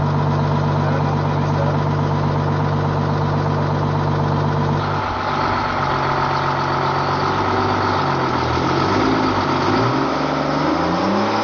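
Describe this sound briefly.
An old Diamond T truck's engine idling steadily, heard from inside the cab.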